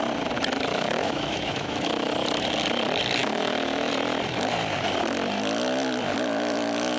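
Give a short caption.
Off-road motorcycle engine running under constant throttle changes as the bike is ridden over the course, its pitch repeatedly rising and falling as it revs up and backs off.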